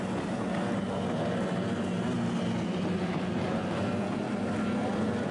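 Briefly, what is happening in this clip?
Kyotei racing hydroplanes' two-stroke outboard motors running, a steady engine drone.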